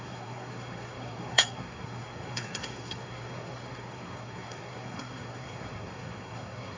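A utensil clinks sharply against dishware with a short ring about one and a half seconds in, followed by a few lighter clicks, over a steady low hum and hiss: soup being served.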